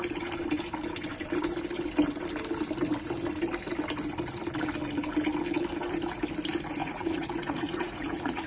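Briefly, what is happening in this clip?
A thin stream of water pouring from a pipe into a koi pond, splashing steadily on the surface.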